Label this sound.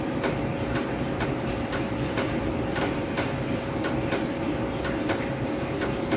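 ticking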